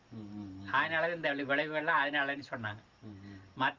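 An elderly man speaking Tamil in short phrases, with a brief pause about two and a half seconds in. A faint, steady high-pitched whine runs behind the voice.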